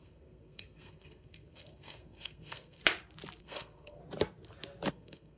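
Red glitter slime being poked and squished by hand, giving a string of sharp, irregular pops and clicks that get louder from about three seconds in.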